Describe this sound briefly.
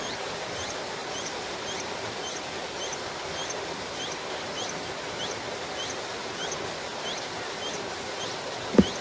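Bulbul nestlings begging while being fed.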